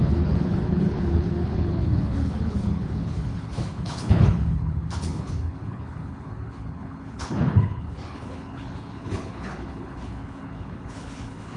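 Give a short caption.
Konstal 114Na tram heard from inside, slowing to a stop.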